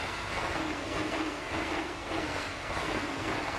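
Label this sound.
train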